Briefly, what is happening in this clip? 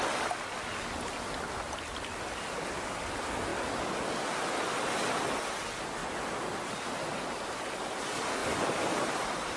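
Ocean surf.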